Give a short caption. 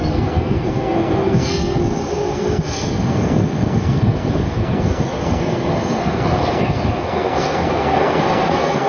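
JR East 209 series 1000-subseries electric train departing, with a motor whine rising slowly in pitch as it gathers speed, over a steady rumble and clatter of wheels on rail as the cars roll past.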